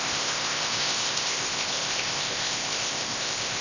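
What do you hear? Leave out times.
Steady rain: an even hiss of falling drops with fine individual drop ticks through it.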